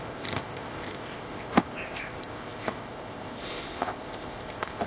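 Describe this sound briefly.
Scattered sharp metallic clicks and taps of a ratchet and 16 mm socket working on the starter motor's mounting bolt.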